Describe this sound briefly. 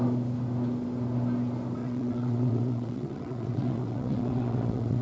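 A steady, low droning hum from a motor or machine running throughout, with faint distant voices over it.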